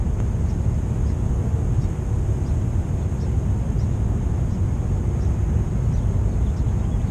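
Riverside ambience: a steady high insect trill with short chirps about every half second, over a low steady rumble of wind on the microphone.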